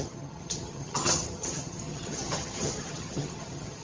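Hollow aluminum window spacer bars, filled with desiccant, sliding and scraping on a wooden bench and clicking as a spacer frame is fitted together at its corners: a few short scrapes and knocks, the loudest about a second in.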